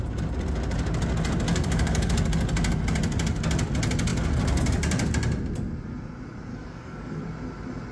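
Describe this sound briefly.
Honey-extraction line machinery running, its motors and a screw auger moving wax cappings.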